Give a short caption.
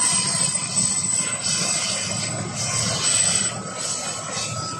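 Military helicopter running on the ground with its rotor turning: a steady turbine whine and high hiss over a low rotor drone.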